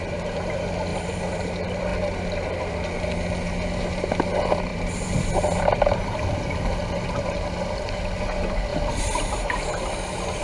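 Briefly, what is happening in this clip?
Underwater ambience picked up through a waterproof camera housing: a steady low drone that slowly grows louder.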